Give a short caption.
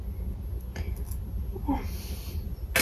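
Hands working through hair with hair extensions: faint clicks and rustles.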